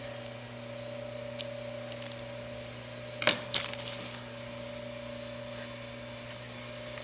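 Industrial Pfaff sewing machine's motor humming steadily, with no stitching rhythm, and one sharp click about three seconds in.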